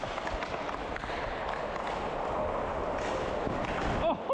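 Inline hockey skate wheels rolling over a plastic sport-tile rink floor, a steady rushing noise, with a few sharp clacks of sticks and puck.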